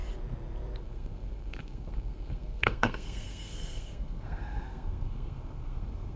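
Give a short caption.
A person chewing spicy lime-dressed shrimp.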